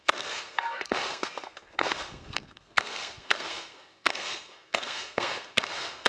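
AK-pattern semi-automatic shotgun firing rapidly: about a dozen sharp shots with uneven gaps of roughly half a second, each followed by a short echo.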